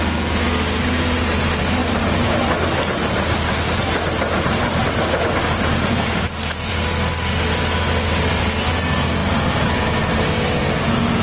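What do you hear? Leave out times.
Volvo EC210B crawler excavator working, its diesel engine running steadily under load as it pushes dirt and travels on its tracks.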